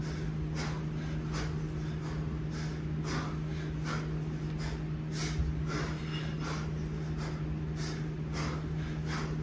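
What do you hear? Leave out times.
Hard, rhythmic breathing of a man mid-way through a long set of kettlebell snatches.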